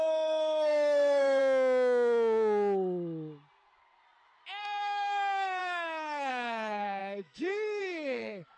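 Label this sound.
commentator voice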